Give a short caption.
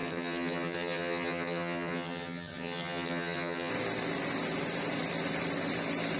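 A steady machine whir with a few low humming tones.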